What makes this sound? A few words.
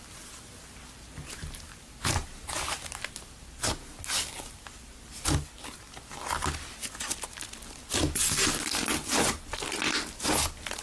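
slime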